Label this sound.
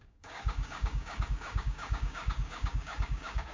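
motorcycle starter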